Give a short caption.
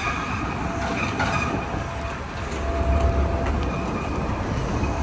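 Heavy vehicle rumbling.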